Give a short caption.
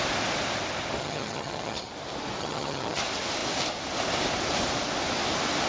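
Small waves breaking and washing up a sandy beach in calm surf, a steady rushing hiss.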